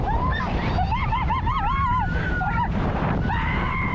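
Riders on a towed banana boat screaming and yelling in short high-pitched cries, one after another, over loud wind buffeting the microphone and rushing water.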